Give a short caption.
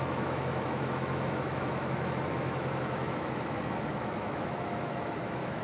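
Cabin noise of a single-engine high-wing light aircraft on approach: a steady propeller-engine drone mixed with airflow noise, heard from inside the cabin.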